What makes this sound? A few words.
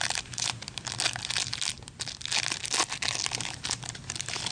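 card pack wrapper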